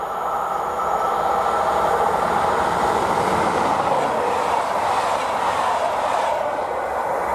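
PKP Intercity passenger coaches running past at speed: a steady rushing rumble of steel wheels on the rails, growing louder about a second in.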